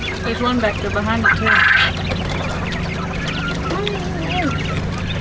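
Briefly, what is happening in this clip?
Caged coturnix quail calling.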